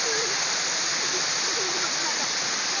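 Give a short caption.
Waterfall water rushing and splashing over rocks, a steady loud roar.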